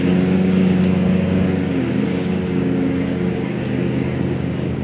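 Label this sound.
engine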